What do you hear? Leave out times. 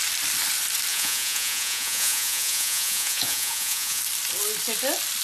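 Chicken wings frying with onions in a non-stick pan, hissing steadily after a quarter cup of water is added. A spatula stirs them.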